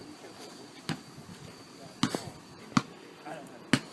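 Footsteps on a concrete sidewalk: four sharp footfalls roughly a second apart.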